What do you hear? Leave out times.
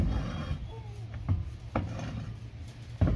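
A push broom scraping across a plywood roof in several strokes, the last one longest.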